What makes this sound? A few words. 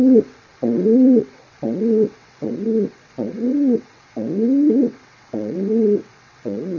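pigeon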